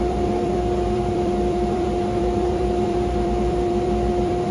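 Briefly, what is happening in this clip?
Gantry CNC router spindle running while it routes grooves into a plywood sheet: a steady whine in two pitches over a continuous loud rushing noise, with no change in speed.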